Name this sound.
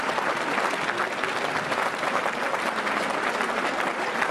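applause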